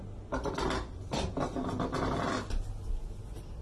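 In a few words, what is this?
bowl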